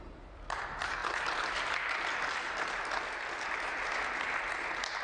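A small group clapping their hands in applause, starting suddenly about half a second in and going on steadily.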